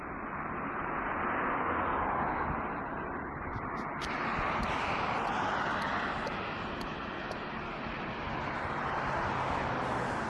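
Road and wind noise of a moving car, a steady rush that swells and eases a few times, with a few sharp clicks about four seconds in.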